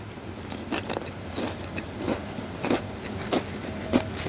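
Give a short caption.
Jicama chips bitten and chewed close to the microphone, ASMR-style: a dense, irregular run of crisp crunches.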